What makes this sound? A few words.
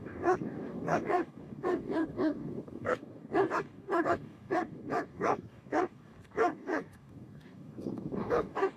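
dog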